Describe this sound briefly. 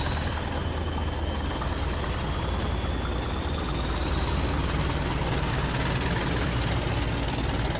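English Electric eight-cylinder diesel engines of HNRail Class 20 locomotives working hard as the train pulls past.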